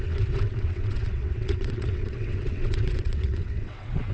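Mountain bike riding fast down dry dirt singletrack, heard from a camera on the bike: a heavy wind rumble on the microphone, with a steady hum and the rattling clicks of the bike over the rough trail. The rumble eases briefly about four seconds in.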